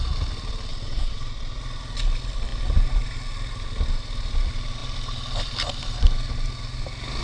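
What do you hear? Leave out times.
Engine of a homemade two-wheel-drive ATV running as it crawls through swampy ground.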